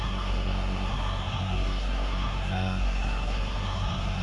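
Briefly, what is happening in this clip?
Lamborghini 874-90 Turbo tractor's diesel engine running steadily under load while pulling a reversible plough through the soil.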